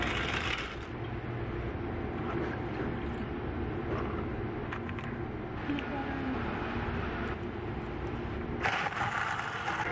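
A steady mechanical hum with a few light clinks of a scoop against a plastic blender cup. Near the end comes a louder burst as a Ninja portable blender starts mixing a protein shake.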